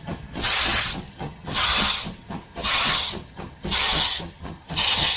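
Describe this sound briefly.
Steam locomotive pulling away with a passenger train.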